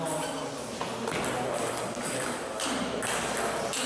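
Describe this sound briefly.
Table tennis ball being served and rallied, a run of sharp clicks as it strikes the bats and the table, over background voices echoing in a sports hall.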